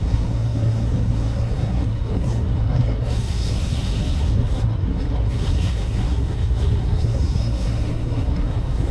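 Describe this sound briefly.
Class 47 diesel-electric locomotive's Sulzer 12LDA28 V12 engine running, heard from inside the driving cab as a loud, steady low drone with rail noise beneath it.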